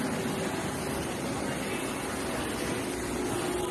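Pressure washer running, its jet spraying water onto concrete steps: a steady hiss of water over the drone of the motor and pump.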